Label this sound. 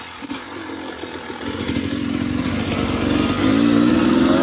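dirt bike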